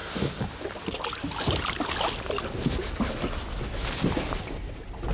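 Sea water sloshing and lapping against the side of a small fishing boat, with a few scattered knocks and small splashes at the surface as a small pollack is let go over the side.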